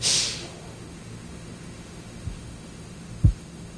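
A steady low motor hum, with a short burst of hiss near the start and two dull low thumps about a second apart near the end, the second one the loudest.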